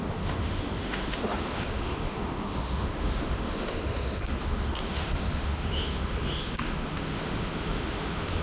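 Outdoor ambience with a steady low wind rumble on the microphone, a few sharp clicks in the middle, and faint short bird calls about halfway through.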